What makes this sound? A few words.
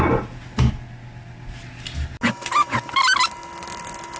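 fork in bowl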